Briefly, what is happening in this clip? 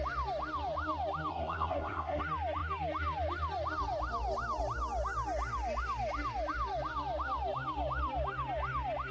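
Ambulance siren in a fast yelp.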